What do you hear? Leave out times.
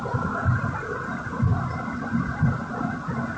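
Inside a car cabin while driving.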